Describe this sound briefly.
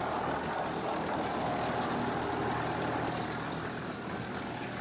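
Drum wood chipper running with a steady machine hum.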